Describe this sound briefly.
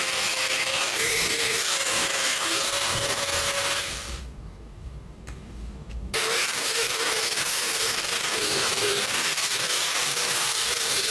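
Angle grinder cutting and grinding a steel hammer head in a vise, its motor whining steadily.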